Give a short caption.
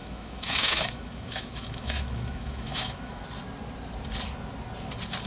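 A ground dove pecking at corn grits and bread on newspaper: irregular sharp taps of its beak on the paper, with a couple of louder knocks.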